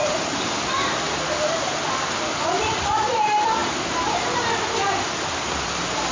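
Heavy storm rain pouring steadily, with faint voices talking in the background, mostly around the middle.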